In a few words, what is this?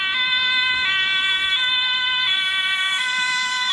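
siren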